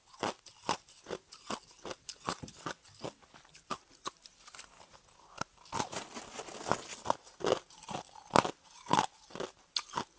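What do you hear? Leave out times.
Compacted crushed ice being bitten and chewed.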